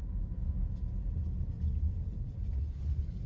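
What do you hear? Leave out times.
Car's engine and tyres running steadily, heard as a low rumble from inside the cabin while driving.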